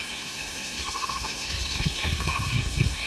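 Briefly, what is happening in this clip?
Countryside ambience of birds and insects.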